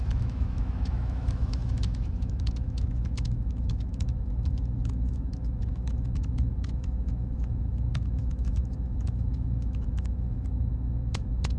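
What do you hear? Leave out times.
Steady low drone of computer servers under the rapid clicking of computer keyboard typing.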